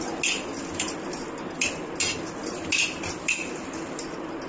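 A ball of cooked ragi (finger millet) dough rolled around a wet steel bowl and plate, with short light clinks about twice a second from the glass bangles on the rolling wrist and from the steel.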